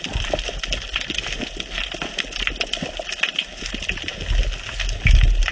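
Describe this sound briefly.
Underwater reef ambience: a steady crackle of fine clicks over a low rumble of moving water.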